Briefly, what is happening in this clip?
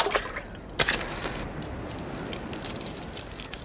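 Film soundtrack foley from a stop-motion scene. A sharp knock comes first.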